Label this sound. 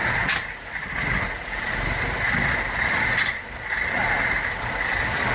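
car engine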